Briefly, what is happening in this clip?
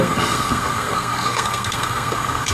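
Light clicks and taps of wire leads being handled and fitted onto the terminal posts of a DC electric motor.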